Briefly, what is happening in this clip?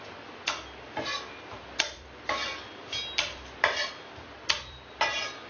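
Garlic cloves crushed and cut with a chef's knife on a wooden cutting board.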